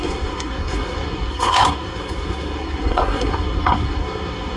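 Pliers and a steel holding tool being handled, giving a few sharp metal clicks: the loudest about one and a half seconds in, two lighter ones roughly a second and a half and two seconds later, over a steady low hum.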